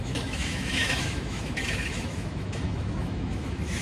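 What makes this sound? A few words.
snow shovel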